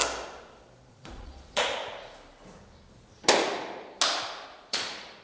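Single hand claps passed from person to person, about six, one at a time and a second or so apart. Each clap trails a short room echo.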